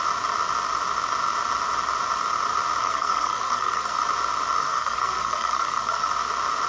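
Steady background hiss with a narrow band of middle-pitched noise running through it and no other sounds.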